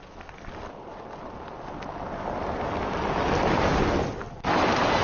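Motor vehicles driving past close by on a gravel road, heard as a loud rushing noise of tyres and wind on the microphone. The noise starts abruptly about a second in, and after a short break near the end it comes back louder as a second vehicle passes.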